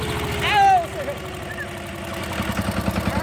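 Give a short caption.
Yanmar TC10 walk-behind tractor's single-cylinder diesel engine running with a steady pulsing beat and a faint slowly falling whine.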